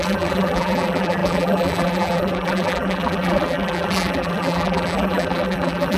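Steady hum of running machinery, a constant drone with a low tone and a higher tone held under it. There are a couple of faint ticks.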